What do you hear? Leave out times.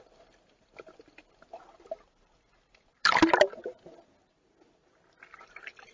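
Water recorded underwater.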